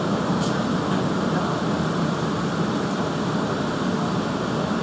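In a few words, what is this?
subway train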